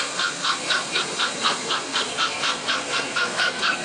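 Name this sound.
model train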